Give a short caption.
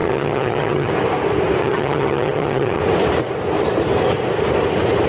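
Kawasaki R142A subway car running at speed, heard from inside the car: a steady rumbling hum with the wheels clicking over rail joints at uneven intervals.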